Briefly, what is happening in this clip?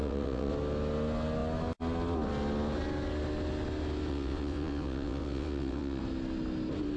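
Aprilia Tuono V4 1100 Factory's V4 engine pulling under load, its pitch rising and falling in long, smooth sweeps as the throttle is rolled on and off.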